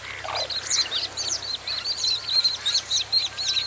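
A chorus of small birds chirping: many short, high-pitched calls overlapping several times a second, with one brief lower call about half a second in.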